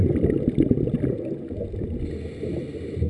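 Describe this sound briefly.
Scuba diver's breathing through a regulator, heard underwater: a short hiss on each inhale.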